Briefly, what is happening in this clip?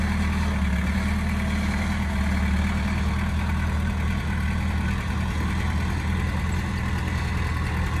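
Komatsu D20P bulldozer's diesel engine running steadily.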